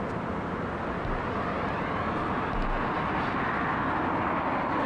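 A steady rush of vehicle noise that swells gradually louder, as of a vehicle approaching.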